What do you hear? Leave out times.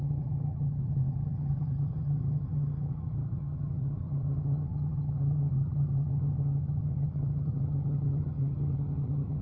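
Low, steady rumble of a freight train, slowly growing louder.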